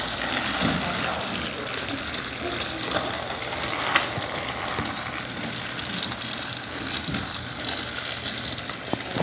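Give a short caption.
Battery-powered TrackMaster toy train engines running on plastic track: a steady noisy motor and wheel hum, broken by a few sharp clicks and knocks.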